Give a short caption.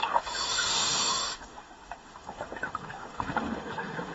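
Scuba diver breathing through a regulator underwater.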